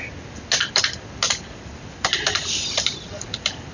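Keys of a computer keyboard being typed: a dozen or so separate, irregular keystrokes, with a quicker run a little after two seconds in.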